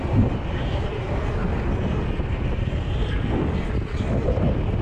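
Wind rushing over the microphone and tyre noise from an electric dirt bike riding along a street, a steady rush with no engine note.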